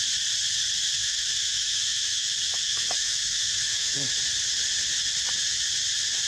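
Steady insect chorus, a continuous high drone that does not change, with a few faint short clicks about three seconds in and a brief faint voice-like sound a second later.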